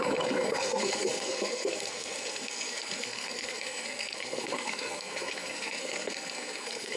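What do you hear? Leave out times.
Scuba regulator exhaust bubbles heard underwater.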